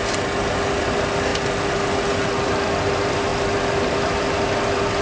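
Steady Boeing 737 Classic cockpit noise on approach: an even rush of air and engine noise with a constant mid-pitched hum. A couple of faint clicks come in the first two seconds.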